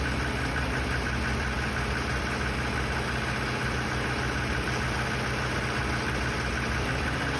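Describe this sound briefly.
Tractor diesel engines running under load while one tractor tows a stuck tractor.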